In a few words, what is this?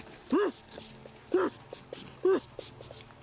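human voice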